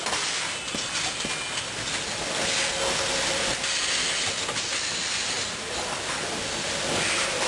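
Automatic packaging line running: the conveyors and the sleeve shrink wrapper make a steady mechanical rattle full of small clicks as a tray is carried through and wrapped in film.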